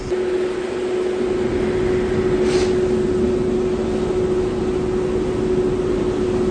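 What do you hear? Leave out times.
Commuter river ferry's engines running with a steady hum on one constant pitch, over a bed of noise.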